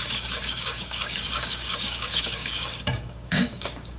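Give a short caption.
Metal spoon stirring gelatin into hot water in a stainless steel bowl: rapid, steady scraping and clinking against the bowl.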